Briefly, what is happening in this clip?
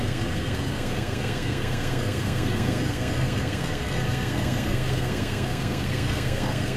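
Steady low engine hum with faint distant voices over it.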